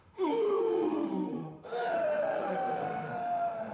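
A small group of voices shouting the haka call "Hou!" in unison twice, each a long drawn-out cry falling in pitch; the second starts about two seconds in.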